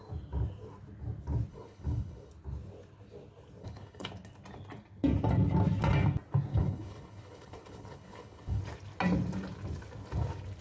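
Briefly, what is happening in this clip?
Wooden spoon stirring chicken pieces in tomato sauce in a nonstick pot, with irregular scrapes and knocks against the pot.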